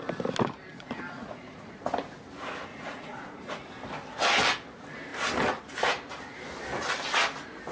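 Bedding being handled as a bed is made: a comforter and sheets swish and rustle in several short bursts, with a sharp knock about half a second in that is the loudest sound.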